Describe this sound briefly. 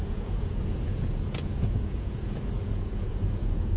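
Interior cabin noise of an Audi A7 3.0 TDI V6 diesel driving on a wet road: a steady low rumble of engine and tyres while the car slows in traffic.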